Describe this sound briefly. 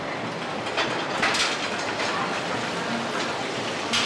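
Busy restaurant kitchen at a gas range.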